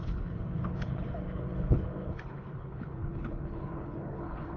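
Low rumble of wind on the microphone and water against the bass boat, with a faint steady hum and a few light clicks.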